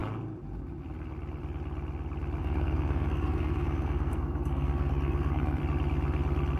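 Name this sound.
car exhaust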